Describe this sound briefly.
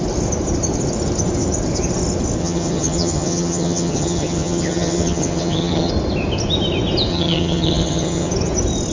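Outdoor morning ambience.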